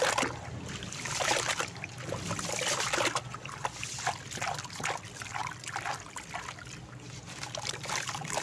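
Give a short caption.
Hands swishing and squelching through wet sand-and-cement mud in a tub of muddy water: splashing and sloshing, with wet grit crumbling off a squeezed lump and dribbling back into the water.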